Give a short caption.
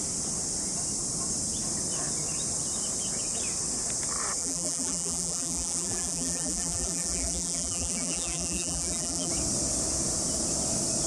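Steady, high-pitched drone of an insect chorus, with a few faint bird chirps.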